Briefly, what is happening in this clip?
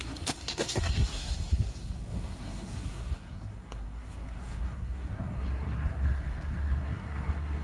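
Outdoor street ambience.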